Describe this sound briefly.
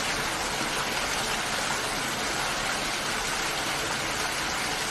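Steady heavy rainfall: an even, unbroken hiss of rain with no single drops standing out and no change in level.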